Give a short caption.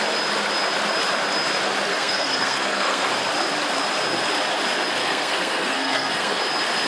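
Steady rushing and churning of pool water driven by the pool's water jets, with a thin, steady high-pitched whine running over it.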